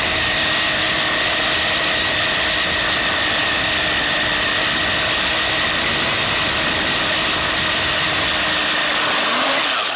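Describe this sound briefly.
Steady whine of a WLtoys 144001 electric RC buggy's motor and gears, heard from its onboard camera, with tyre and air noise.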